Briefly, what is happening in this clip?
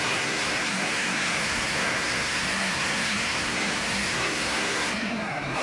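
A modified pulling tractor's multiple supercharged engines running very loud and hard, the engine note wavering up and down in pitch.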